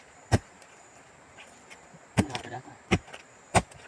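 Hand-held metal digging tool chopping into root-filled soil: four sharp strikes, one about half a second in and three more close together in the second half, working to cut through tree roots.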